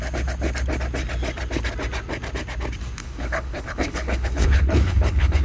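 Scratch-off lottery ticket being scratched with a round scratcher: fast, even back-and-forth strokes rasping the latex coating off the paper's number spots. A low steady rumble sits underneath and grows louder near the end.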